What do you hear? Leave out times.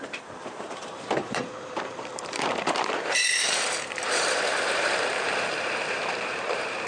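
Handling noises.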